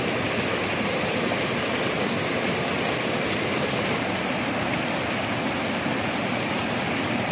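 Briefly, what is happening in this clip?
A small mountain waterfall and cascading stream: a steady rush of falling water.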